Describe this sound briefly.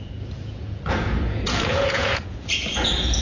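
Basketball game noise in a gym: thuds.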